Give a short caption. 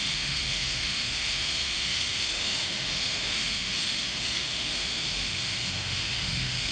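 Steady hiss, strongest in the upper-middle range, over a low rumble, unchanging throughout.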